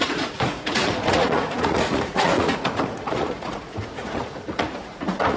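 Irregular knocking and thumping on hollow wood as people clamber up a stacked pile of wooden furniture.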